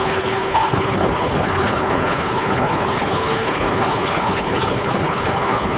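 Nanrobot LS7+ electric scooter riding along: a steady rush of wind and road noise with a faint held motor whine, and one short bump about half a second in.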